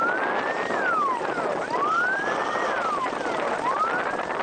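Off-road buggy engine revving up and easing off about every two seconds, its whine rising in pitch and then falling, over a steady rush of wind and rough-track noise.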